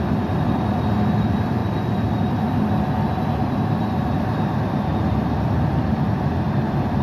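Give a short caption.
Siemens Charger diesel-electric passenger locomotive's engine running at a steady low rumble while the train stands at the platform.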